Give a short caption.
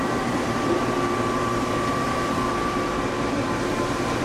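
Steady hum of running industrial machinery: fan-like noise with several steady whining tones layered over it.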